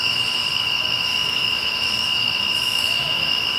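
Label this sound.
owl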